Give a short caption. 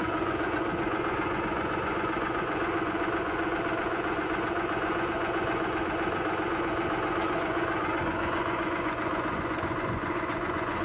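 Engine of a Dando 4000 cable percussion drilling rig running steadily at idle.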